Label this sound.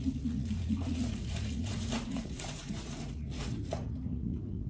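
packaging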